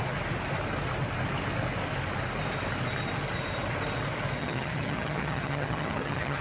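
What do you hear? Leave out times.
Stream water rushing steadily over a small weir.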